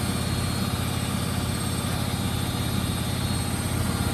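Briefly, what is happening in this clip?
Bendix BIW 103W front-loading washing machine running a spin cycle: a steady mechanical hum with a fast, even pulsing low down as the drum spins.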